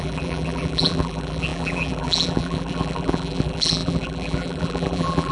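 Birds chirping: a few short, high calls spaced roughly a second and a half apart, the loudest about three and a half seconds in, over a steady background hiss.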